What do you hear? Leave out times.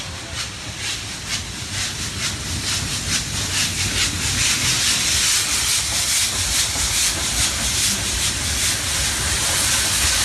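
Steam train of heritage carriages and the Beyer-Garratt steam locomotive 6029 passing close by: steam hissing and wheels clicking over the rail joints.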